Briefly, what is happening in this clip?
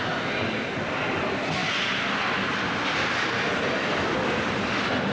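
Ice hockey rink sound during play: skate blades scraping and carving on the ice, with several swishes over a steady noise.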